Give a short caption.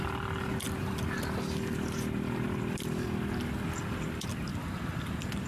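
A person eating roasted chicken by hand: three short, sharp smacks and clicks of chewing over a steady low rumble with a faint steady hum.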